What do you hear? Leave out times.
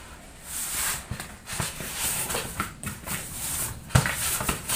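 Hands kneading soft flour dough in a plastic bowl.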